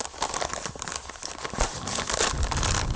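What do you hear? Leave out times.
Plastic shipping mailer bag crinkling and rustling as it is opened and a sweater is pulled out.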